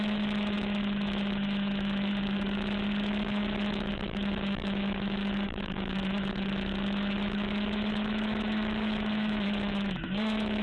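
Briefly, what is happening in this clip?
Sport motorcycle engine held at steady high revs under heavy wind noise.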